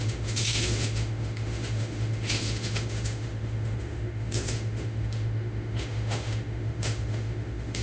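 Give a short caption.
Crisp cooked bacon crackling as it is crumbled by hand, in a few irregular bursts over a steady low hum.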